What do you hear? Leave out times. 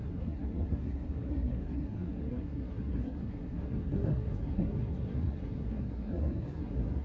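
London Underground Circle line train running through a tunnel, heard from inside the carriage: a steady low rumble.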